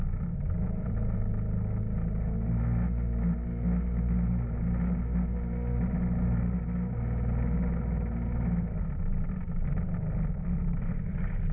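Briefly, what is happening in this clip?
Yamaha WaveRunner jet ski engine running at speed over choppy water.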